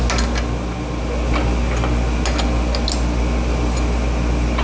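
Scattered light metallic clicks and ticks, about eight at uneven intervals, as a four-jaw lathe chuck is turned by hand and the workpiece is checked for runout against a dial test indicator. A steady low hum runs underneath.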